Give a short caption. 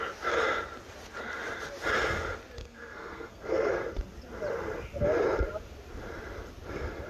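A person's breathing close to the microphone, faint.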